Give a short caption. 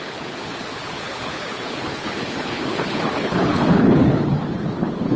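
Loud, steady roar of a muddy flash flood torrent rushing down a street in a heavy rainstorm.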